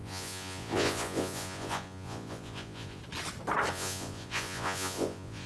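Pages of a hardcover book being turned: a few soft paper rustles and flaps, about a second in, then twice more near the end.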